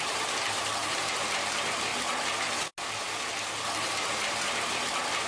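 Disc wood chipper running and blowing a stream of wood chips out onto the pile: a dense, steady rush of noise with a fine rattle of chips over a low machine hum. The sound cuts out for an instant about two and a half seconds in.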